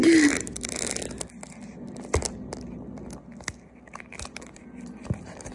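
Stuck Coach phone case being pried and peeled off a phone: a burst of scraping and crackling for about the first second and a half, then scattered clicks and taps.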